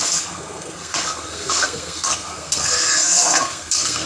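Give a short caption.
A metal spatula stirring and scraping vegetables around a steel wok, with the frying sauce sizzling underneath.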